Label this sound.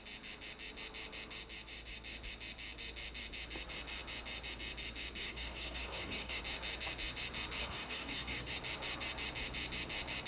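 cicada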